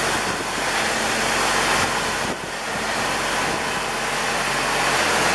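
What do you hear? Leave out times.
Oilseed rape seed pouring out of a tipping trailer's tailgate into a grain intake pit, a steady dense hiss, over a tractor engine running.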